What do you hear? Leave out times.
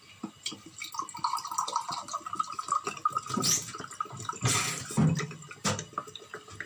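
Vinegar trickling from a plastic bottle into a drinking glass in several pours, with knocks and clunks of the glass and bottle on the counter.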